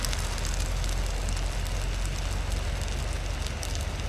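Portable gas canister stove burning under a non-stick frying pan as a bread roll toasts: a steady hiss with a low rumble and scattered light crackles.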